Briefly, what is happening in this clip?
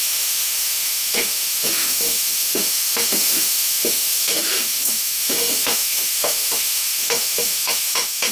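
Food sizzling in hot oil in a pan with a steady hiss, while a spoon stirs and clicks against the pan.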